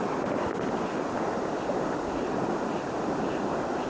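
Steady rushing noise of flowing river water, with two light clicks about half a second in.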